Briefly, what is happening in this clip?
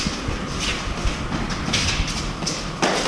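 Eton Fives rally.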